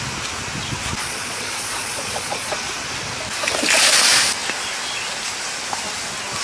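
A thin stream of water poured into a large metal pot of soup broth, splashing loudly for about a second midway, over a steady hiss.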